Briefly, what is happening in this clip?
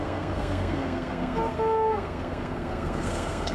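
The diesel engine of a Claas Torion 1914 wheel loader runs and revs up and down as it scoops chopped maize silage and tips it into a truck's semi-trailer.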